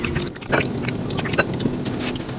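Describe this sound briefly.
Thick, sauce-coated noodles being handled in a ceramic jug and tipped out onto a plate: light clicks against the ceramic and wet, sticky scraping.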